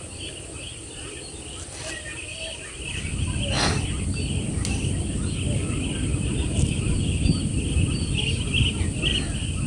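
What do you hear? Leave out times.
Outdoor dawn ambience of insects and birds: a steady high insect drone throughout.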